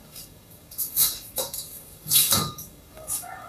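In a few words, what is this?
mixing bowl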